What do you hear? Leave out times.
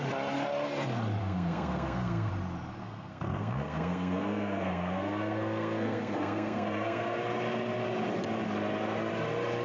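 An off-road 4x4's engine revving, its pitch climbing and falling again and again.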